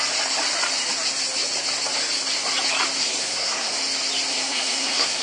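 A faint, steady, high-pitched chorus of insects in the summer trees, with a few scattered faint short sounds under it.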